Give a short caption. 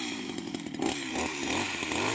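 Stihl MS 250 two-stroke chainsaw with a new chain, its engine pitch rising and falling several times as the throttle is worked.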